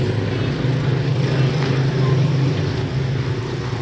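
Steady low engine hum of road traffic, with a short horn toot right at the start.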